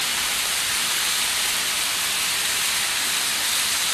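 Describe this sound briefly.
Raw bacon strips sizzling on the hot steel plate of a Blackstone propane griddle: a steady frying hiss that grows gradually louder as more strips are laid down.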